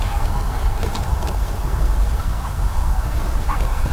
Moorlinse, Berlin Buch - near the pond, ambience
00:19 Moorlinse, Berlin Buch